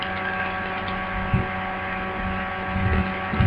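Steady electrical mains hum on the recording, with a few soft low thumps in the second half.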